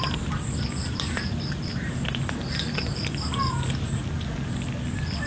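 Cats crunching dry kibble: scattered sharp clicks of chewing over a low steady background noise. A high-pitched chirping in runs of about six pulses a second comes and goes behind it.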